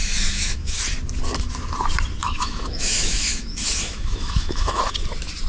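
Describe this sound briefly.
Aerosol insect repellent sprayed onto skin in several short hissing bursts.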